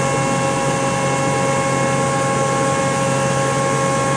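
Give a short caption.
Steady hum of a running Fanuc RoboDrill machining center, several constant tones over an even mechanical whir, with no change in pitch or level.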